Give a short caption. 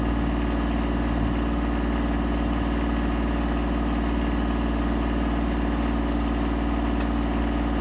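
Kubota tractor's diesel engine running steadily at idle.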